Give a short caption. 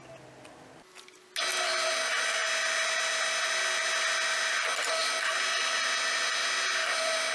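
Scattered light scrapes and sharp metallic taps as a mild-steel knife guard blank is marked out and center-punched.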